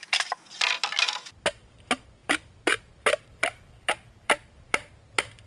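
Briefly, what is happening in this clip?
A wooden baton striking the spine of a knife driven into green bamboo to split it.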